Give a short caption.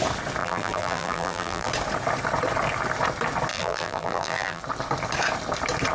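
Red chicken-and-beef-intestine stew bubbling at a boil in a stainless steel stockpot.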